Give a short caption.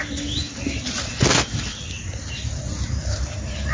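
Soft sounds of a hand pressing loose garden soil around a transplanted cauliflower seedling.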